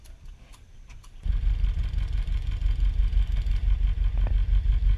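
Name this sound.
boat engine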